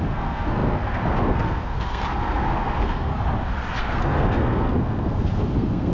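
Steady low rumble of wind on the microphone, with a few faint clicks about two and four seconds in.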